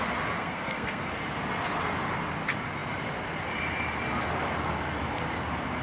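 Steady low outdoor rumble of vehicle traffic, with a few faint clicks.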